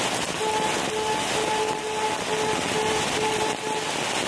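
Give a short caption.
Heavy rain pouring down steadily onto canal water and wet pavement, a dense, even hiss of splashing that never lets up.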